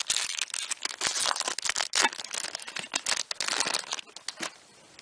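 Foil wrapper of a Pokémon trading card booster pack crinkling and tearing as it is opened by hand. A dense run of crackles dies down about four seconds in.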